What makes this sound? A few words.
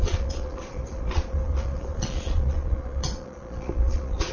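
chopsticks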